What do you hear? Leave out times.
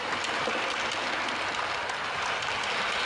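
Model trains running along the track: a steady running noise of wheels and motors with frequent small clicks.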